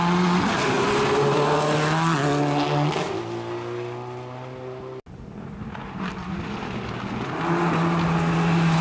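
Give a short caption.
Rally cars passing one after another at stage speed on a gravel road, in four short edited passes. Each engine revs hard and steps up and down through the gears, with a hiss of tyres on gravel, growing loud and fading as the car goes by.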